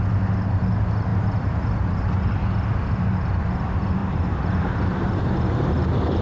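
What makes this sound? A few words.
steam locomotive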